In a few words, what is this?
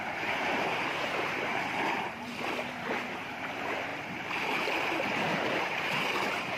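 ocean waves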